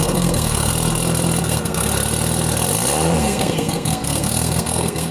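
Mitsubishi Lancer Evolution X's turbocharged four-cylinder engine idling, with one quick rev that rises and falls about three seconds in.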